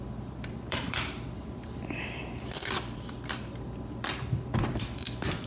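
Plastic Lego pieces clicking and tapping as they are handled and pressed together: a dozen or so sharp, irregular clicks.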